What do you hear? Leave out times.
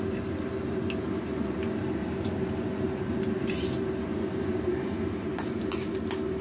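Oil sizzling in a steel kadai as peanuts, chana dal and mustard seeds fry, with a metal ladle scraping and stirring, over a steady hum.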